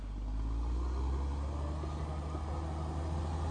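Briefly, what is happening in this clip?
Caterpillar D6R XL crawler bulldozer passing close: its diesel engine runs steadily under load while the steel tracks clatter.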